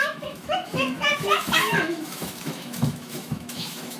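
Young children's high-pitched voices, wordless shouts and squeals of children at play, loudest in the first two seconds, then a few soft knocks near the end.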